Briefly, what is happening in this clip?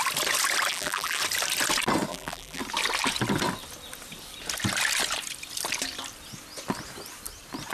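Water splashing, sloshing and trickling in a large steel basin as hands wash a cabbage and tomatoes, rubbing and turning them in the water.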